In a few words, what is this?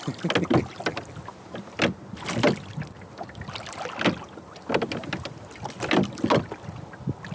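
rowboat oars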